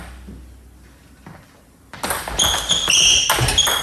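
Table tennis rally: the ball clicking sharply off the paddles and the table in quick succession, each hit with a short ringing ping, starting about two seconds in after a near-silent pause.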